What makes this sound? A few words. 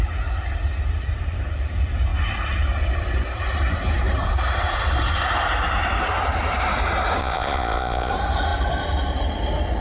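jet airliner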